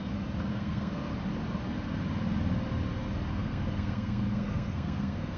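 Steady city road traffic: a continuous low engine rumble with an even hiss above it.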